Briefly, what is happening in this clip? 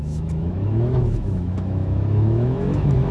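Alfa Romeo Giulia Quadrifoglio's twin-turbo 2.9-litre V6, heard from inside the cabin while driven hard on track.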